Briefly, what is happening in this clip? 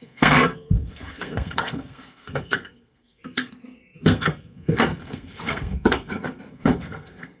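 Hard plastic pieces of a One Fast Cat cat exercise wheel being unclipped, handled and set down.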